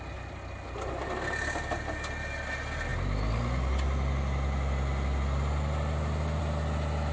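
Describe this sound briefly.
Military 6x6 dump truck's engine idling.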